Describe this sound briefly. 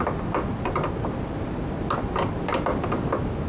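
Ratchet wrench clicking in short, irregular runs of a few clicks at a time as the ignition coil's mounting bolt is tightened.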